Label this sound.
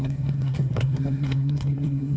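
boat motor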